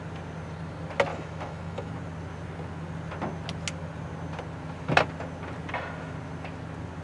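Several sharp separate clicks from the pull-cord switch and plastic housing of a battery-powered hanging bulb light being handled, the loudest about four and a half seconds in, over a steady low hum.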